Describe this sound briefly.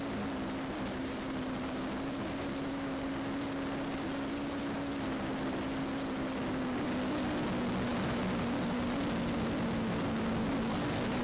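Steady rush of airflow and turbine noise heard from a camera on the wing of a giant-scale model VC-10 jet powered by four Wren Super Sport gas turbines, with a low drone that wavers slightly in pitch. It grows steadily louder throughout.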